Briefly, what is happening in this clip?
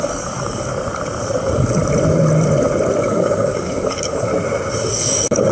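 Scuba diver breathing through a regulator underwater, heard through the camera housing.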